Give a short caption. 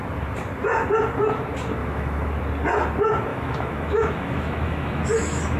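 A dog barking in the background: a string of short, high yaps, spaced irregularly.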